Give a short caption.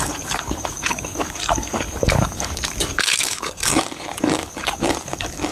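Close-up eating sounds: chewing and small clicks throughout.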